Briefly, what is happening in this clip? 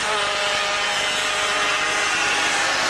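Several 50 cc two-stroke racing mopeds running hard around the circuit, their engine notes overlapping and rising and falling in pitch as they pass and take the corners.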